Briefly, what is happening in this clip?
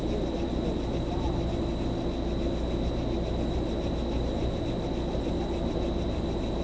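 Night-time outdoor ambience: a steady low hum.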